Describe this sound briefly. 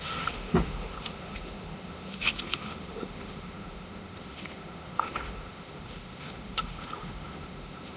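Small irregular splashes and trickling water around a slowly moving kayak.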